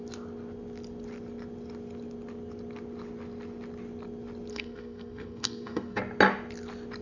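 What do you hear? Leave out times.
Chewing and crunching of a crisp Doritos taco: scattered small crunches.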